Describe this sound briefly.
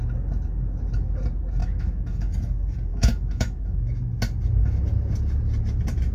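Scattered light metallic clinks and taps, a few sharper knocks among them, from handling a steel Humvee X-door window frame and its screws, over a steady low hum.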